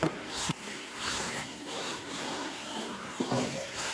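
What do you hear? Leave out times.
Radio-controlled monster truck's electric motor whining, its pitch rising and falling as the throttle is worked.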